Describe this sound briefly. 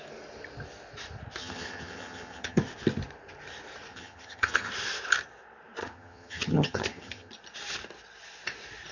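A cardboard perfume box and its folded cardboard insert being handled: irregular rustling, sliding and scraping, with a few sharper knocks and clicks scattered through it.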